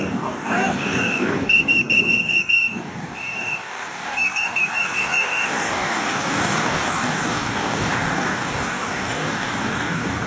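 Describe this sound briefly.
A bike-race convoy passing on a road.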